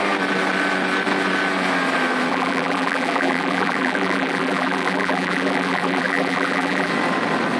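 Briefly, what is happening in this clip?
Watercraft engines running at steady speed, with spray and water rushing past.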